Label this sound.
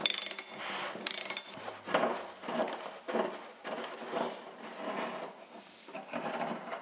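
ratchet wrench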